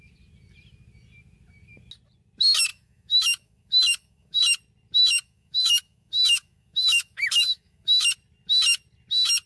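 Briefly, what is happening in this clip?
Female grey francolin (desi teetar) calling.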